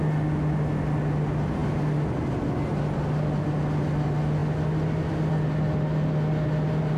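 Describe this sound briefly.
John Deere self-propelled forage harvester running steadily under load as it chops standing corn for silage: a constant heavy engine hum with a steady low tone.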